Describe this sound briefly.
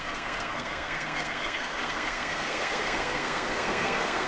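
Steady underwater rush recorded from a camera in its housing.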